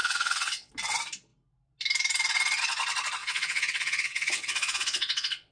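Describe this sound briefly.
Slime squeezed out through a balloon's neck, making raspy, buzzing squeals. A long squeal and a short one come first.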